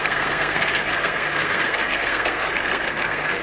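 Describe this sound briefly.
A train running, a steady noise that holds the same level throughout, over a low steady hum.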